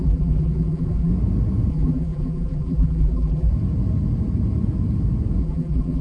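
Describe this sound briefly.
Steady jet engine and airflow noise heard inside an airliner cabin on descent for landing: a deep, even rumble with faint steady hums above it.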